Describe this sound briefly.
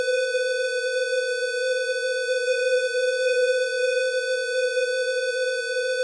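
Square-wave tone from a Bitwig Parseq-8 step modulator running at audio rate, flipping between two steps at +1 and −1: a steady, buzzy mid-pitched hum.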